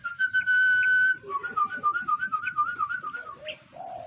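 Raptor nestling giving its food-begging call while being offered raw meat: a long high whistle held for over a second, then a wavering, trilling whistle.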